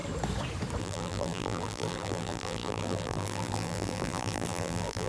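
Small stick campfire crackling, with a handful of sharp pops, as green corn cobs roast in it, over a low steady rumble.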